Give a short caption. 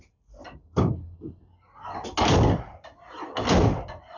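Heavy hammer blows on the wrecked Subaru's crumpled hood to straighten it.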